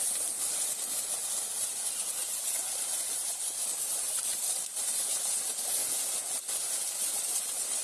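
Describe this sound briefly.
Many fish thrashing in a crowded fishing net, churning the water into a dense, continuous splashing that stays steady throughout.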